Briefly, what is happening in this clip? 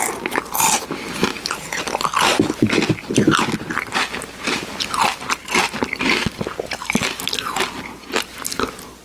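Close-miked biting and chewing of soft-serve ice cream in wafer cake cones.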